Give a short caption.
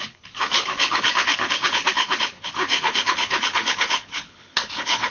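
Hacksaw blade sawing through cured fibreglass cloth and resin.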